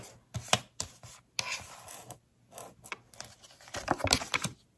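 A deck of oracle cards being shuffled and handled: an irregular run of short crisp flicks and rustles of card against card, the longest stretches about two seconds in and again near the end.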